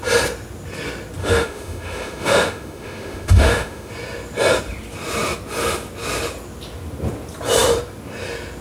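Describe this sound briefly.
A man breathing hard from a heavy dumbbell workout.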